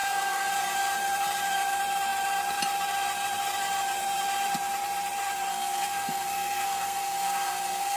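KitchenAid stand mixer running with its wire whisk beating cake batter: a steady, high motor whine of constant pitch. About seven and a half seconds in there is a click and the sound drops in level.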